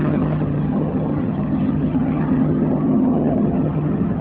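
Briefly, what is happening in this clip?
Boeing 737-200's Pratt & Whitney JT8D turbofans at takeoff power as the jet climbs away: a loud, steady jet roar. As the aircraft recedes the high end fades and it settles into a deeper rumble.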